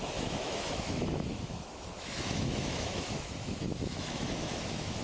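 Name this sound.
ocean waves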